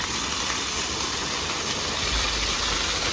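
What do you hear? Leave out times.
Waterfall pouring down artificial rockwork: a steady rush of falling, splashing water.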